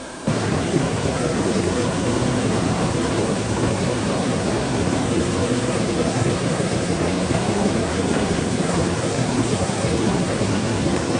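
Steady, loud rush of flowing stream water close to the microphone, switching on abruptly about half a second in and cutting off abruptly at the end.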